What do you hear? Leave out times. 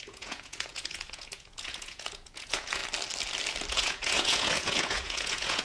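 Plastic anti-static bag crinkling and rustling as a 3.5-inch hard drive is handled and slid out of it.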